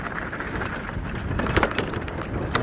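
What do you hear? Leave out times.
Mountain bike rolling fast down a stony dirt singletrack: tyres crunching over gravel and rock, with the frame and camera mount rattling and knocking over the bumps.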